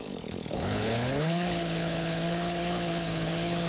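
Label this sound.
chainsaw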